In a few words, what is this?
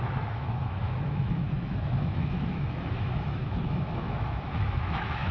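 jet engine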